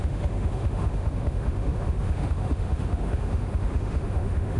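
An engine running with a steady low rumble.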